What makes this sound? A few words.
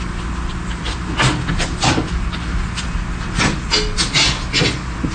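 trailer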